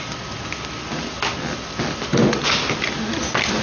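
Two sharp clicks, about two seconds apart, with a short soft rustle between them, over quiet room tone.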